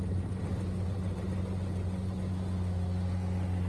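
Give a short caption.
Kubota DC-70 combine harvester running steadily while cutting and threshing ripe rice, a continuous low engine drone under the clatter of the machinery.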